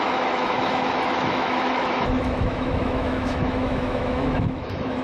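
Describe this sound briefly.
Diesel engine of a Scania K400-chassis Busscar Vissta Buss DD double-decker bus running as the bus moves slowly.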